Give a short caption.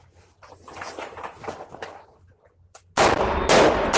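Light clicks and clacks of rifle handling.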